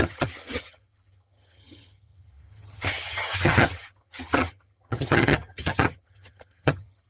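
Irregular rustling and bumping from someone moving about inside a pop-up ice-fishing tent, the fabric walls brushing and gear knocking. The longest stretch of rustling comes a little before halfway, with short knocks scattered around it.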